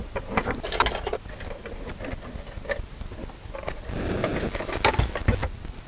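Small clicks, knocks and scraping of hard plastic as a 1/12-scale RC truck is handled and its plastic body shell is lifted off the chassis, with a louder rustle about a second in.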